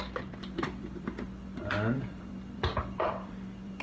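A run of separate clinks and knocks from a small glass blender cup and its plastic blade base being handled on a wooden chopping board, the loudest knock about three seconds in. A brief voiced sound from the cook comes about halfway through.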